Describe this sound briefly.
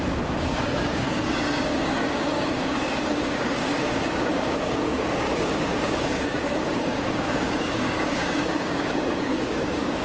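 Intermodal freight train rolling past close by: a steady noise of steel wheels on the rails under double-stack container cars and trailer flatcars, with a faint, wavering high squeal from the wheels.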